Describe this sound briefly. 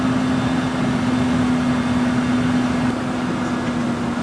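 Large farm-tractor diesel engines running at steady revs under load, a held engine hum over dense machinery noise.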